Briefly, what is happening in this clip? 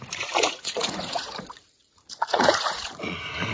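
Water splashing beside a canoe.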